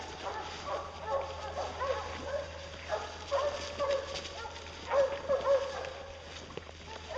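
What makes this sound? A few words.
hounds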